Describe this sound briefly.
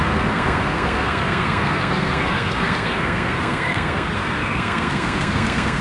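Distant Prussian T18 steam tank locomotive moving slowly on a shunting run, heard as a steady low rumble under an even outdoor hiss.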